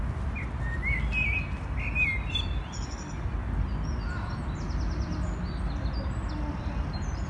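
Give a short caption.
Birds chirping and calling over a steady low rumble.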